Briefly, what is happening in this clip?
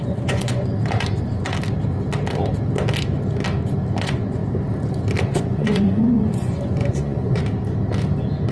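Raw basmati rice grains crunching as they are chewed.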